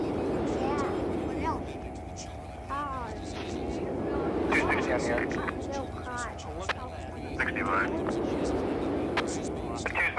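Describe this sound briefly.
Experimental tape sound collage.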